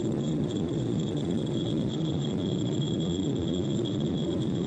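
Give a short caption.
Steady cabin noise of a Boeing 737-800 climbing after takeoff: the low rush of air and CFM56 jet engines heard inside the cabin at a window seat.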